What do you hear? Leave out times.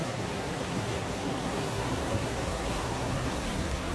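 Rough sea surf and wind: a steady rush of breaking-wave noise that swells a little now and then.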